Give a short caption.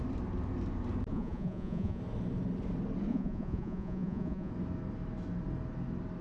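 Diesel train running along the track, heard from inside the driver's cab, with a steady engine drone.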